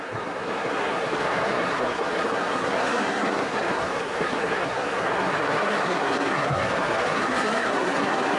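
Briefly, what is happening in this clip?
Small lake waves washing in over flat sandstone ledges: a steady rush and splash of water, with now and then a low thump.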